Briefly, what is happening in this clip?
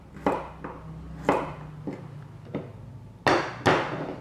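Kitchen knife chopping red chillies and garlic cloves on a plastic cutting board.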